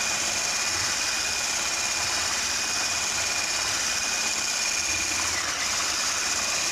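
Electric hand mixer running steadily, its beaters whipping a half-frozen lúcuma ice cream mixture in a plastic bowl to break up the ice crystals. Its high whine dips briefly about five and a half seconds in.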